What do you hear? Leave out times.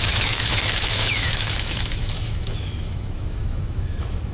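Rural outdoor ambience: a steady low rumble with faint, scattered bird chirps.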